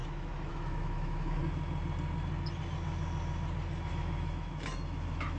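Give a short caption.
Diesel engine of a truck-mounted tree spade running steadily while the spade's hydraulic blades are worked.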